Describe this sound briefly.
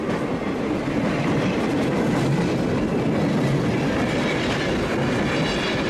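Replica 4-4-0 American-type steam locomotive No. 17 'York' running under steam with a train of wooden coaches.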